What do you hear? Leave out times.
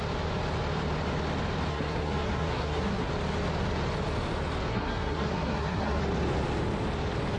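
Kids-class racing kart's small engine running steadily at speed, heard from on board the kart.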